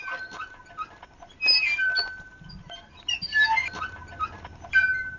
Kostrena, Croatia - swings
old swings by the beach - Nagra Ares-M
10 April 2011